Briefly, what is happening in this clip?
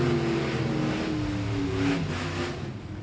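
Twin-turbo big-block V8 in a Divco milk truck drag racer, running down the strip.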